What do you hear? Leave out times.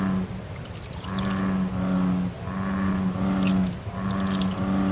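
American bullfrogs calling in a chorus.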